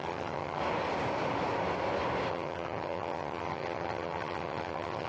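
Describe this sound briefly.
An MTR Tsuen Wan line M-Train, a Metro-Cammell electric multiple unit, running steadily along the track: continuous wheel-on-rail and running noise with a low hum.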